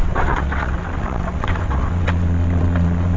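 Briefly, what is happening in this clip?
A steady low hum runs under scattered clicks and knocks from things being handled in a small aircraft's cockpit.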